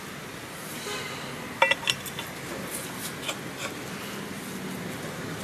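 Two short, sharp metallic clinks about one and a half seconds in, with a few fainter ticks, over a low steady background: a metal bar knocking against a mud-caked pipe as it is worked up out of the ground by hand.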